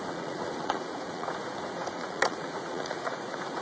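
Rain falling during a thunderstorm: a faint steady hiss with scattered drops ticking close by, one sharper tap about two and a half seconds in.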